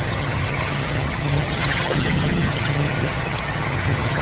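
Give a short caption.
Wind rumbling and gusting on the microphone over shallow sea water lapping, with a few short splashes.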